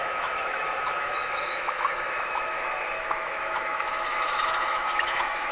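O scale model train running on three-rail track, MTH ES44AC diesel leading: a steady mechanical whir with a scattering of sharp clicks from wheels over the rails.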